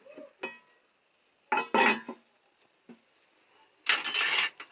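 Metal pans clattering against the iron grates of a gas stove as they are moved. There is a loud knock about two seconds in and a longer rattle a little after four seconds.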